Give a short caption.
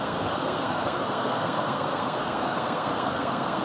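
Steady rush of Fukuroda Falls, a large multi-tiered waterfall, its falling water an even, unbroken roar.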